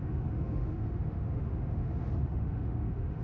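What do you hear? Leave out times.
Steady road and engine noise inside a moving car's cabin, the tyres rumbling on the road at a constant speed.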